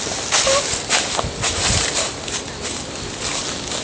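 Footsteps and rustling through grass and undergrowth, a scattering of short, irregular crunches and brushing noises.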